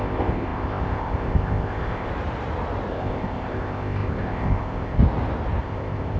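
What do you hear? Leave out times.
Steady road traffic from cars and buses on a wide multi-lane city street, a continuous rush of engines and tyres.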